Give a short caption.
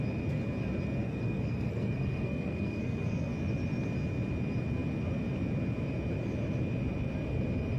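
Cabin noise inside a Boeing 787 Dreamliner in flight: a steady low rush of jet engines and airflow.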